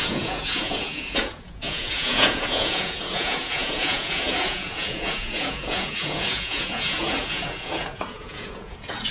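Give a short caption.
Mr Hobby airbrush spraying white solvent paint: a hiss of air and paint in many short pulses as the trigger is worked.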